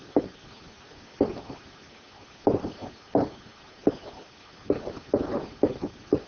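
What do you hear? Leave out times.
Pen tips tapping and knocking on an interactive whiteboard surface while digits are handwritten: about ten short, sharp knocks at irregular intervals.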